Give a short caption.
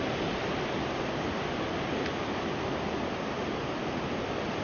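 Steady rush of river water spilling over a low concrete weir and running past.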